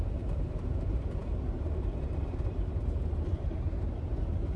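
Semi-truck driving at highway speed, heard inside the cab: a steady low rumble of engine and road noise.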